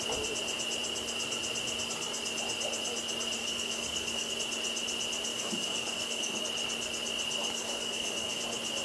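Night insects, crickets, trilling: one steady high trill with a faster, rapidly pulsing trill above it. Both start after a short break in the sound just at the start.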